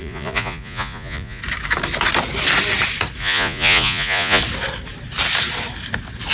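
Paper pages of a handmade junk journal being turned and lifted by hand: faint rustling with soft papery flicks scattered through.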